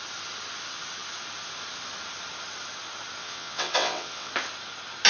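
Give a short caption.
Crêpe batter sizzling steadily in a hot pan, with a few sharp knocks and clinks of utensils against the pans.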